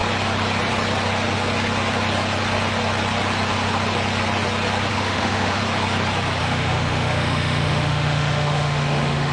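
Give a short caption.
Spinning LED fan clock, its small motor and rotating arm running with a steady low hum under an even whirring hiss.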